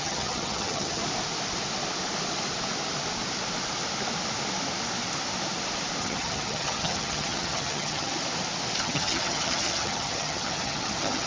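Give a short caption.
Mountain stream rushing over rocks into a pool.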